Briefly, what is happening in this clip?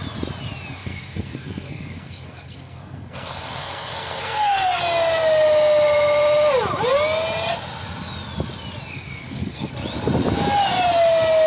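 A corded electric power tool works on the wooden planks of a boat hull. It runs in three bursts of a steady high whine, and the pitch sags and drops sharply as each burst is loaded and released.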